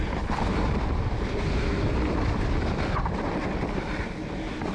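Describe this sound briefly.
Specialized Turbo Levo e-mountain bike descending a gravel trail at speed: steady tyre rumble and wind buffeting the microphone, with constant clatter and rattling from the bike over rough ground.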